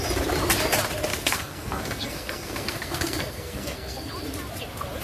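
Domestic pigeons cooing close by, with scattered light clicks and a low rumble underneath.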